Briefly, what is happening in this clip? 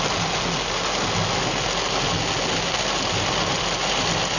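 Heavy rain and rushing floodwater, a steady hiss that shifts abruptly in character a few times.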